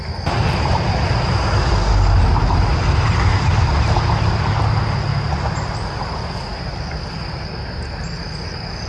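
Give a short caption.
Insects chirping steadily in an even high tone while a cast net is hauled back in hand over hand, with a few short splashes and knocks.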